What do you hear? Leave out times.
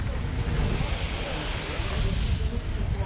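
Small glow-fuel engines of 1/8-scale nitro RC on-road racing cars, buzzing at high revs as they lap the track.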